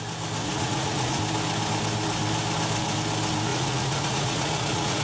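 Fiat 1100's 1100 cc four-stroke carbureted petrol engine idling steadily.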